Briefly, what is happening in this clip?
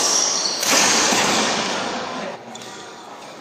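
Badminton doubles rally in a large indoor hall: rackets striking the shuttlecock in sharp hits, with shoes squeaking in short high chirps on the court between them.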